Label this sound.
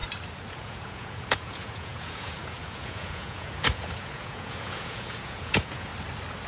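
knocking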